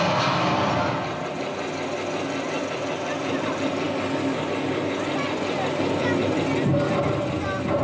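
Soundtrack of a projection-mapping show over outdoor loudspeakers: a loud whooshing swell in the first second, then a steady machine-like rumble, mixed with the voices of a talking crowd. There is a single thump about seven seconds in.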